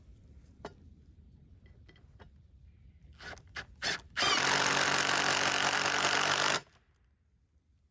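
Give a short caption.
Cordless impact driver driving lag bolts into a wooden post.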